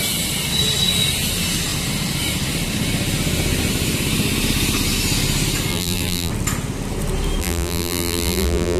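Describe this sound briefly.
Stick arc welding on square steel tubing: the electrode's arc crackling and hissing steadily, with a couple of brief pauses where the arc is broken.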